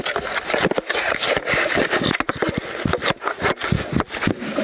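Close handling noise from a camera being repositioned on the ground: a dense run of scrapes, knocks and grass and cloth rustling against the microphone.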